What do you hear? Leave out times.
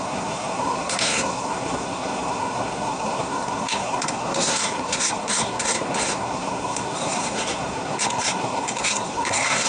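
Diced ham, chanterelle mushrooms and egg sizzling in a frying pan.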